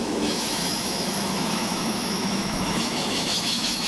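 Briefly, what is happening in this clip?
Freight train of semitrailers on pocket wagons rolling past close by: a steady rumble of wheels on rail with high squealing tones that come and go.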